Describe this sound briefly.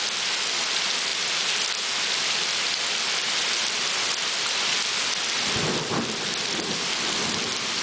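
Torrential rain pouring steadily onto paving and standing floodwater.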